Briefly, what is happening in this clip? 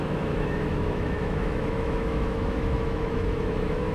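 Yamaha MT-07's parallel-twin engine running steadily at cruising speed, its note holding a nearly constant pitch. Underneath is a low rumble of wind rush.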